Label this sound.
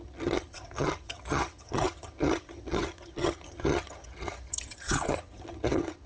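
eating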